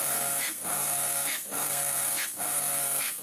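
Karcher electric pressure washer running with its water jet hissing through a Dirt Blaster rotating lance, the motor and pump surging and dipping about once a second, then stopping shortly before the end. The lance is not spinning properly and the machine keeps cutting in and out, a fault laid to the lance rather than the machine.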